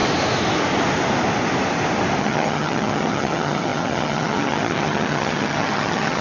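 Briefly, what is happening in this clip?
Turbulent river white water churning and rushing, a steady, even roar of water.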